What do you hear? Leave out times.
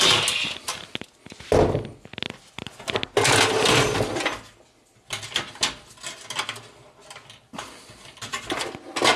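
Small metal screws and light-fixture parts being handled: scattered clicks and clinks, with a few longer stretches of rustling and scraping.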